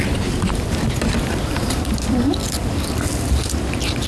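Baby vervet monkeys biting and chewing pieces of chopped fruit, with irregular crisp crunching clicks.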